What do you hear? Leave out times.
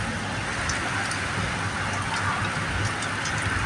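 Steady rain falling on tree leaves.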